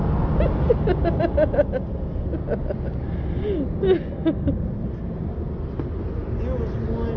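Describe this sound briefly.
Indistinct voices talking on and off over a steady low rumble.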